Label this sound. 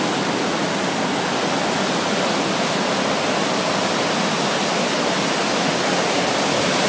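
ocean waves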